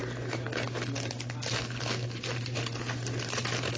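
Crinkling and rustling of plastic packaging being handled, with scattered small clicks, over a low steady hum.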